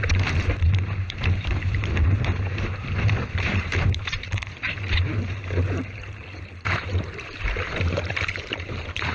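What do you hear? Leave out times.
Rushing whitewater and spray against a surfboard-mounted GoPro's waterproof housing as the board rides, tumbles and is pushed through breaking waves, with wind buffeting the housing.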